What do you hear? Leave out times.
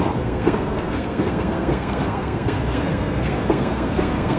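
Covered bogie goods wagons of a freight train rolling past, a steady rumble with wheels clattering on the rails.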